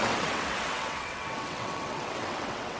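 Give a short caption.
Waves washing in.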